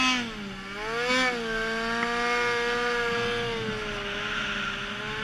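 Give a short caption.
Snowmobile engine revving up and down over and over as the rider works the throttle.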